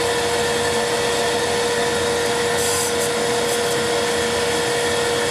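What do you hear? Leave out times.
Lathe running with a steady whine and hiss.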